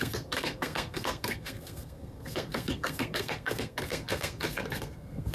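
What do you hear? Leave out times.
A deck of tarot cards being shuffled by hand: faint, quick runs of small card clicks, coming in several bursts with short pauses between them.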